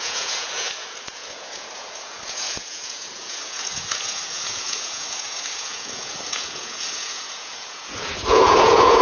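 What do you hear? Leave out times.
Whole fish sizzling on a wire grill over a wood fire, with a steady hiss and scattered crackles and pops from the burning wood.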